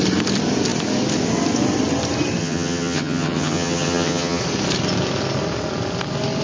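Steady street noise heard while riding along a road: a continuous rush of wind and road noise, with motor vehicle engines running through it and rising and falling in pitch now and then.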